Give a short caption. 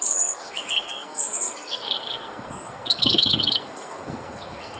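Small songbirds calling.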